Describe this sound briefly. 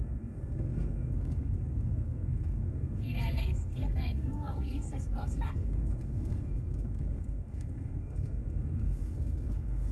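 Low, steady rumble of a car's engine and tyres, heard from inside the cabin as it drives along a street.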